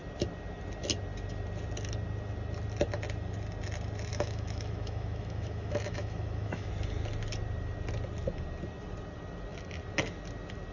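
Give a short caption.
Sharp, irregular clicks and scrapes of a thin metal tool chipping and prying shattered back glass off an iPhone 11's frame, with small glass shards clinking.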